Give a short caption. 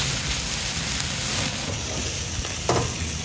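Paste-rubbed spatchcocked chicken sizzling as it sears on a grill grate over hot charcoal, a steady hiss.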